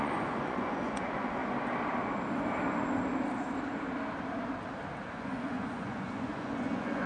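Airbus A320's twin jet engines at takeoff thrust during the takeoff roll: a steady, loud rushing noise that eases slightly past the middle as the aircraft moves away.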